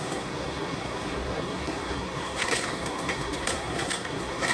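Light clicks and rattles of wooden lures and their treble hooks being handled and picked out of a wooden tackle box tray, a handful of sharp ticks in the second half, over a steady background hum.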